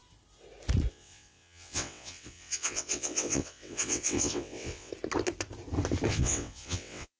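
Irregular clicking and scuffling as a kitten paws and grabs at a hand, with a dull thump about half a second in. The sound cuts off suddenly near the end.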